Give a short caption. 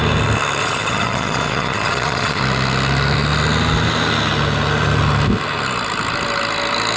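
Kubota M6040SU tractor's diesel engine running steadily under load as it works wet paddy mud. Its pitch and level jump abruptly several times.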